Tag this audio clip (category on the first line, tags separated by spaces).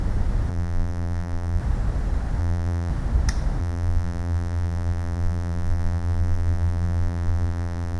Soundscapes > Nature
alice-holt-forest field-recording nature raspberry-pi soundscape weather-data